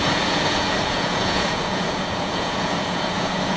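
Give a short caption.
Jet ski running on open water, a steady rush of engine, water and wind with no clear pitch, easing off slightly as it goes.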